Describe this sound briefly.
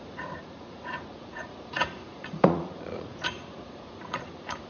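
Scattered light clicks and taps of hand tools and small-engine parts being handled during work to remove a flywheel.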